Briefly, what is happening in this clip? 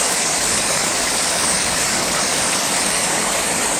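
Floodwater rushing down a steep street in a torrent, a steady, even sound of fast-running water.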